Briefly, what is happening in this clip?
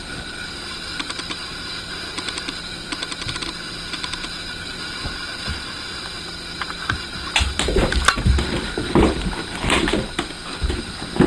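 Scattered knocks, scrapes and thumps of a Labrador puppy playing with a ball while wearing a plastic cone collar that bumps the floor and furniture.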